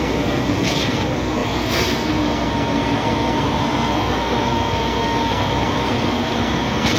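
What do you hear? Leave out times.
Steady drone of heavy diesel engines from concrete mixer trucks and a truck-mounted concrete pump running on site.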